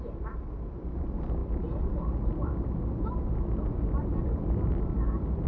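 Car cabin road and engine noise while driving: a steady low rumble of tyres and engine that grows louder about a second in.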